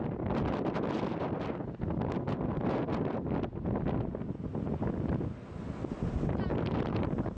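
Wind gusting hard against the microphone, with the wash of surf breaking on rocks underneath.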